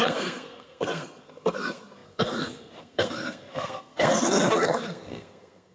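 A man coughing repeatedly in a fit of about seven coughs, which stops about five seconds in.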